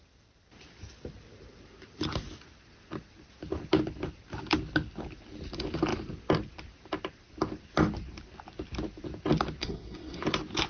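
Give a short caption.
Irregular small metal clicks, taps and scrapes of watch-repair tools and watch parts being handled on a bench.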